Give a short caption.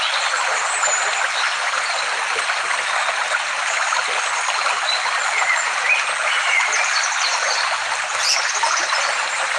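Many small aviary birds chirping and twittering together in a dense, unbroken chatter.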